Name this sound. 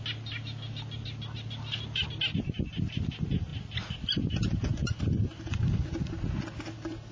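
animal chirping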